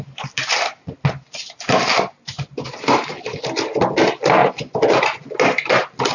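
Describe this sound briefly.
Foil hockey-card packs from a 2016-17 Upper Deck Fleer Showcase box crinkling and rustling as they are handled, pulled from the box and stacked.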